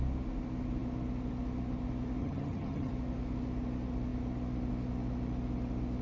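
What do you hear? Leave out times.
2013 Ford EcoSport's diesel engine idling with the air conditioning running, heard inside the cabin.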